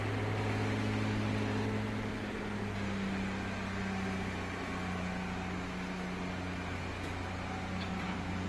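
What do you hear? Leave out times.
Tractor diesel engine running under load as the tractor drives over a grass silage pit with a rear buckrake, levelling it off.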